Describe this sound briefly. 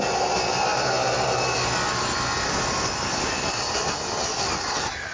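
DeWalt circular saw cutting through OSB wall sheathing, running steadily along the cut line.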